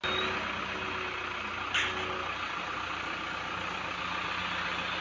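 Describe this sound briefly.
JCB backhoe loader's diesel engine running steadily as the backhoe arm lifts its linkage off the unpinned bucket.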